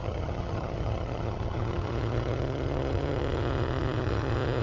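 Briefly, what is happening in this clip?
Honda 90 motorcycle's small single-cylinder four-stroke engine running under way, heard from on board with wind rush over the microphone.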